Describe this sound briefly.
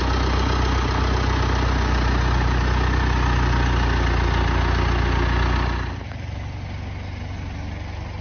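Farm tractor engine running steadily while towing a boat trailer.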